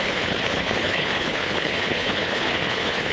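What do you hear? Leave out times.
Steady hiss of a silent archival film transfer, with a few faint clicks; no soundtrack sound.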